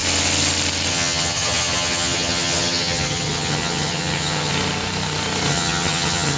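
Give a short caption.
Stihl FS55RL string trimmer's small two-stroke engine running at working speed, its pitch rising and falling again and again as the throttle is worked while the spinning line cuts grass.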